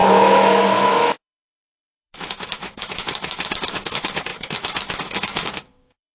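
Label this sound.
typewriter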